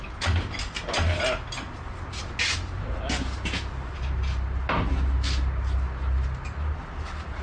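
Irregular metal clanks and knocks from hand tools working on a rusted car body and frame, with a loud sharp knock about five seconds in and another near the end.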